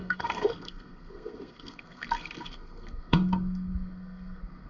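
Wooden spoon stirring chickpeas in hot water in a pressure cooker pot: liquid sloshing and splashing, with knocks and scrapes of the spoon against the pot, in several short bursts.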